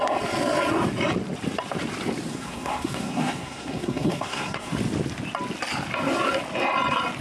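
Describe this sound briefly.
A metal ladle stirring a thick, simmering tomato curry in a large metal pot, scraping and clicking against the pot.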